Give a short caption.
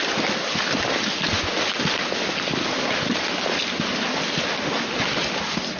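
Footsteps of a hiker walking up a dirt and gravel mountain trail: an irregular series of scuffs and crunches.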